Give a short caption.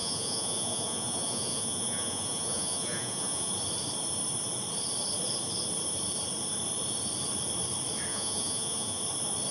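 Night insects, crickets, calling together: a steady high-pitched trill from several insects.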